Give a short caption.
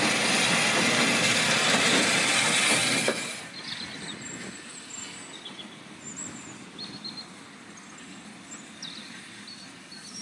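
Steam locomotive hissing steam.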